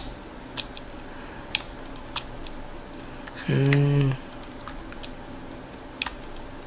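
Scattered clicks of a computer keyboard and mouse: a dozen or so sharp, irregular key presses and button clicks. About four seconds in, a short hummed 'mm' from a man's voice.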